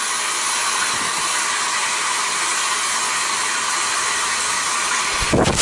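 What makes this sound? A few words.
parrot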